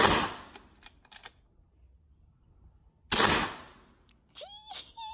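Two shots from a Sumatra 500cc pre-charged pneumatic air rifle, about three seconds apart, each a sharp crack that dies away quickly. A brief voice is heard near the end.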